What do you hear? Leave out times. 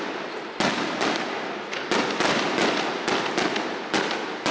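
Aerial fireworks display.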